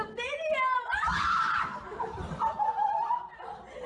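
Several women laughing and shrieking. The loudest part is a shrill burst lasting close to a second, starting about a second in.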